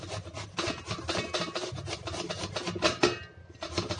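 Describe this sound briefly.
A vegetable being grated by hand on a stainless steel grater: quick, even rasping strokes.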